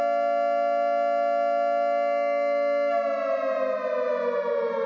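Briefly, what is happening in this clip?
Air-raid siren sounding two close pitches together.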